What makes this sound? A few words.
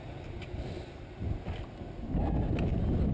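motorcycle engine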